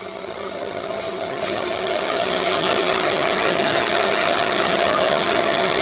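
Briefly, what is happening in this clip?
Chencan 3023 CNC machining center's spindle running and milling a plate, a steady high whine with hiss.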